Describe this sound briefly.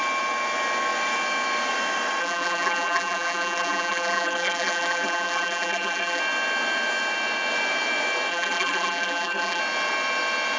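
Helicopter turbine engine and rotor running steadily: a loud, unbroken whine of several high steady tones over dense noise.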